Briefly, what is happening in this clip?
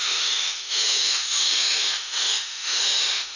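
Bedliner spray gun hissing as it sprays LinerExtreeme spray-on bedliner.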